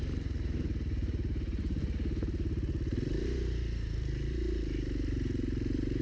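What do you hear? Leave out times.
Husqvarna four-stroke dirt bike engine running at low revs, the throttle opening and easing off in stretches.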